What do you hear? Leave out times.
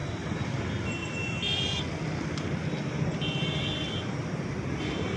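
Long freight train of covered boxcars rolling past steadily, a continuous noise of wheels running on rail.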